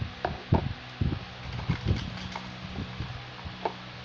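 Scattered short knocks and rustles of a hand handling a plastic bowl of crushed Pringles close to the microphone, over a steady low hum.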